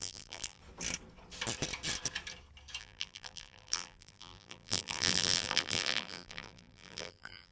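Ratchet clicking, with small metal knocks and rattles, as the bolts holding a snow plow's skid shoe are undone. The sound comes in uneven bursts, with a quick run of ticks near the end.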